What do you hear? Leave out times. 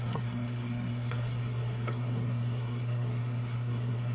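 Stovetop cooking: a steady low hum over the bubbling of pots on the boil.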